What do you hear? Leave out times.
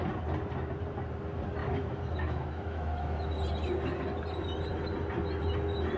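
A heavy digging machine's diesel engine running, with a steady hydraulic whine as its boom swings in over a truck's engine bay.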